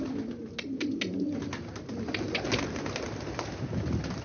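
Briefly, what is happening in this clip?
A flock of domestic fighter pigeons cooing together without pause. Several clusters of sharp flapping and clapping come from wings as birds take off from and land on the roof edge.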